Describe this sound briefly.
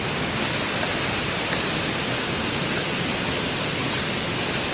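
Steady, even rushing noise of outdoor ambience, with a few faint ticks.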